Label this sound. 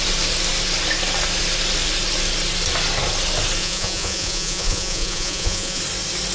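frying food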